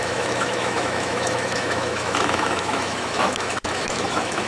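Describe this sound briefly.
Aquarium filter running, its return water splashing and bubbling into the tank with a steady rush.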